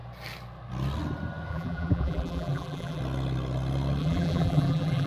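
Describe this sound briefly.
Tractor diesel engine pulling a heavily loaded sugarcane trolley.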